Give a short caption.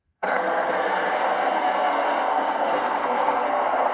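Helicopter hovering low overhead.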